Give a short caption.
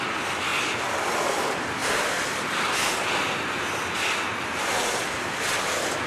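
Freight wagons loaded with steel billets rolling past: steady noise of steel wheels on rail, with repeated clacks as the wheelsets run over rail joints.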